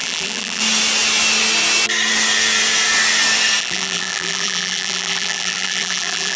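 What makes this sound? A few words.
angle grinder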